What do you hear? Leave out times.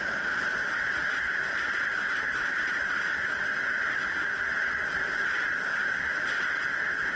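Jet ski engine running steadily under way, a constant high-pitched drone that holds the same pitch throughout.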